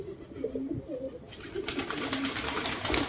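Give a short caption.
Domestic fancy pigeons cooing, low warbling coos repeated over and over.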